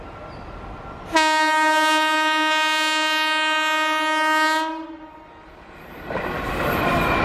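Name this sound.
train horn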